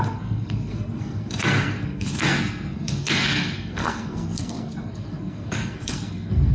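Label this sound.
kitchen utensils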